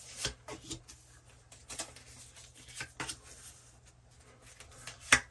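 Tarot cards being handled and laid down one by one on a cloth-covered table: faint, scattered soft taps and rustles, the sharpest a little before the end.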